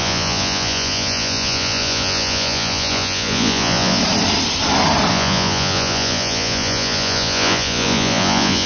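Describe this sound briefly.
Carpet-cleaning extraction wand hissing steadily as it sprays and sucks water through the carpet.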